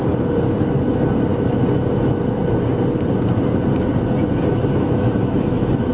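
Steady cabin noise of a Boeing 737-700 in flight, heard from a seat over the wing: the rush of its CFM56-7B turbofan engines and airflow, with a steady hum running through it.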